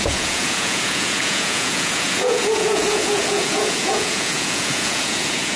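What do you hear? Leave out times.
Steady rush of stream water pouring over stone steps.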